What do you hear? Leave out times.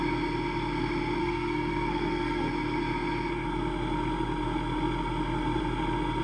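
Hobby CNC lathe running with its spindle at 2500 RPM while a diamond insert takes a light finishing pass on aluminium bar: a steady machine whine of several tones.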